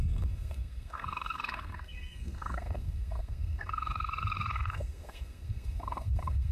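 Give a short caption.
Raccoon kits calling with buzzy, trilling chitters.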